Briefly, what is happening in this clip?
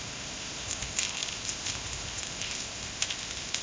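Netherland Dwarf rabbit chewing soft banana: quiet, irregular small wet clicks and squishes of its mouth and teeth.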